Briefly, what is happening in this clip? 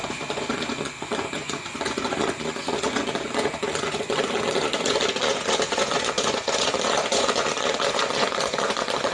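Caramel popcorn popping in a gas-heated pot with a motorised stirrer: a dense, irregular crackle of kernels bursting over a steady hum.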